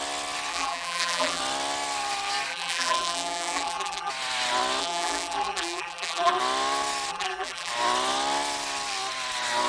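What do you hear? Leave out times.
Handheld brush cutter's small engine running under load as it mows rice stalks.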